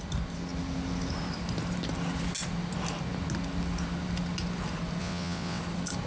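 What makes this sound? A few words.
Allen key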